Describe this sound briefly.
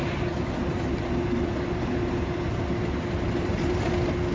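Class 37 diesel-electric locomotive D6737, its English Electric V12 diesel working hard as it accelerates away from a speed restriction, heard from the train it is hauling.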